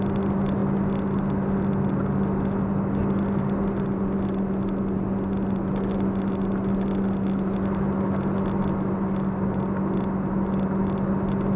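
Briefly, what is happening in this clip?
Vehicle driving at a steady speed on a wet road, heard from inside the cab: an even drone with a constant low hum over tyre and road noise.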